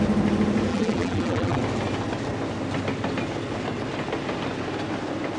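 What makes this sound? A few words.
train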